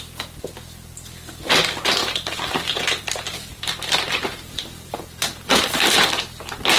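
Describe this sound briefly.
Plastic bags crinkling and rustling as wheat grain spawn is poured and shaken between them.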